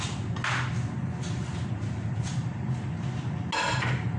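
Two sudden knocks of kitchenware, a wooden spoon and a ceramic bowl, about half a second in and a louder one near the end, over a steady low hum.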